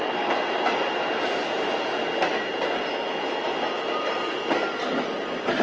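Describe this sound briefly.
Electric train running on the rails, a steady rumble with scattered wheel-on-rail clicks and some wheel squeal.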